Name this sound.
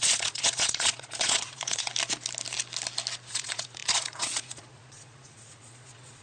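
booster pack wrapper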